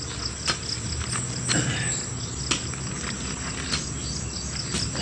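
Garden hoe chopping into loose soil, one dull strike about every second, over the steady chirring of insects.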